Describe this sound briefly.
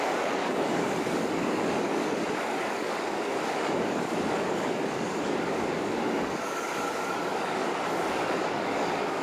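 New York City subway trains running on the track, a loud steady noise of wheels on rails.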